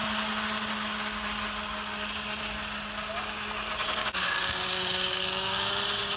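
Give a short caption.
Small electric drive motor and gears of a radio-controlled scale model two-wheel tractor whining steadily as it runs.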